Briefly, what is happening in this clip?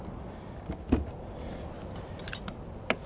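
Fishing gear being handled on a plastic kayak: scattered light clicks and rattles.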